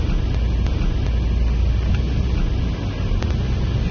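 A steady low rumble with a few faint high ticks over it.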